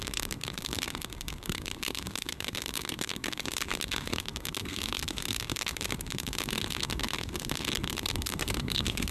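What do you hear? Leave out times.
Open cooking fire crackling, a dense run of small pops and ticks.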